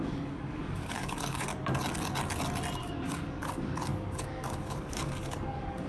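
A wooden spatula scrapes and stirs dry semolina around a stainless steel frying pan in quick, irregular strokes, as the semolina is dry-roasted. The scraping starts about a second in and stops shortly before the end.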